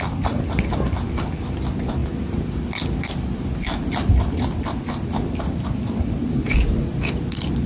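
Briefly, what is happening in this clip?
Brushtail possum chewing a piece of raw carrot held in its paws: a long run of small crisp crunches and mouth clicks, coming in quick clusters.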